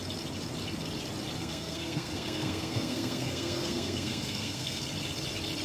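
Restaurant gas wok burner running under a wok of oil, a steady, even rushing hiss.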